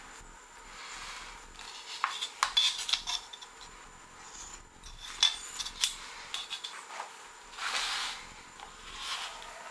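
A knife drawn through vegetable-tanned leather along a steel ruler, with scraping swells, and sharp clicks and knocks as the ruler and tools are handled and set down on a wooden bench.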